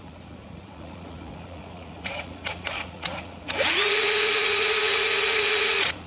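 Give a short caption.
Cordless drill motor spinning up and running in spurts with a steady whine.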